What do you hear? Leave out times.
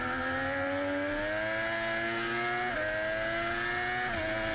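Racing sportbike engine at high revs, heard onboard at track speed. Its pitch climbs and sags through the corners.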